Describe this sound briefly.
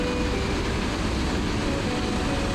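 Water pouring over a stream weir into its plunge pool: a loud, steady rushing.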